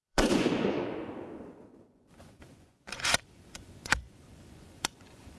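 A single rifle shot from a scoped bolt-action rifle fired from prone, its report dying away over about a second and a half. A few short, sharp clicks follow.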